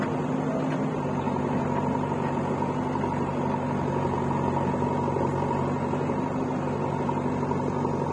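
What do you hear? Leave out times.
Diesel engines of a JCB 3DX backhoe loader and a tractor running steadily, an even droning hum that holds the same pitch and level throughout.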